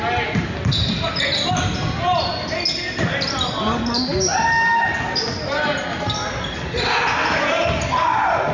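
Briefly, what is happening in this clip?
Live basketball play in an echoing gym: the ball bouncing on the hardwood floor, shoes squeaking, and voices of players and spectators calling out.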